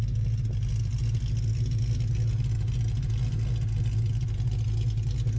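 A steady, low engine hum, even in level throughout, like an engine idling.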